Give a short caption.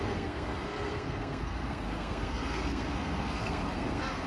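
Steady city street traffic noise: a continuous rumble of passing cars and buses.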